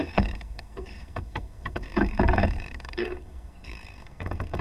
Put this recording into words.
A dead tree moving against another in the wind created unpredictable rhythms and patterns of creaks. The internal sounds can be heard by putting your ear on the trunk and were recorded with a contact mic. The external sounds were also recorded in sync. This track is mix that moves from the outside to the inside of the tree and back. Inside the wind blowing through the tree top creates lovely, but quiet, bass frequencies. Outside a chiffchaff calls nearby and later a blackbird sings.